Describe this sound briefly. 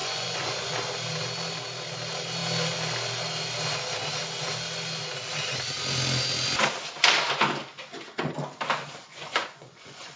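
Ridgid 18V cordless drill running steadily with a spade bit, boring a hole about 1 inch wide through a wood floor.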